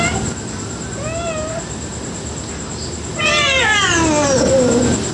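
Domestic cat meowing three times: a short meow at the start, a fainter short one about one and a half seconds in, and a long, louder meow from about three and a half seconds in that slides down in pitch.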